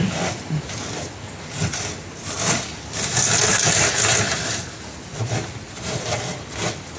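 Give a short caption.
Gloved hands rubbing dry Siberian motherwort seed heads and chaff across the wire mesh of a wooden seed-sifting screen: irregular scratchy rustling.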